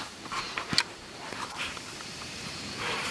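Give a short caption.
Handling noise and footsteps: scattered clicks and knocks.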